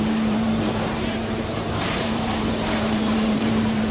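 A replica Otto-Langen atmospheric engine running: a steady low mechanical hum with a few faint ticks, and one sharp click near the end.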